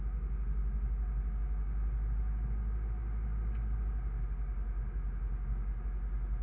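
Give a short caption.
Sling 2 light aircraft's Rotax 912 flat-four engine and propeller running steadily in flight, heard from inside the cockpit.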